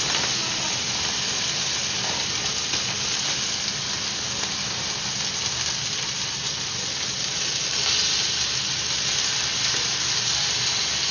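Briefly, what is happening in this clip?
Cornstarch-coated chicken thigh pieces sizzling as they are dropped one by one into very hot oil in a stainless steel skillet.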